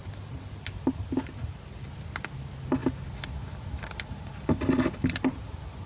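Chinchilla gnawing a peanut: faint, irregular crunching clicks from its teeth, with a quick run of them about four and a half seconds in.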